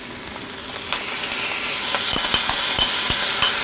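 Sauce sizzling as it hits egg noodles in a hot wok, the hiss building about a second in, with sharp crackles and pops from about two seconds in.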